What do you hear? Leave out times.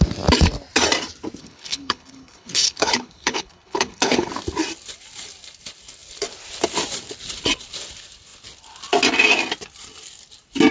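Irregular clinks and knocks of hard objects being handled, coming in scattered clusters.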